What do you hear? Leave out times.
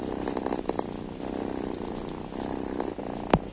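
Kitten purring steadily close to the microphone, with a few sharp clicks.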